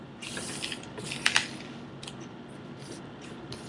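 Sealed trading-card packs being handled and slid into a row on a wooden table: a soft wrapper rustle about half a second in, then two sharp clicks around a second and a half, followed by a few faint ticks.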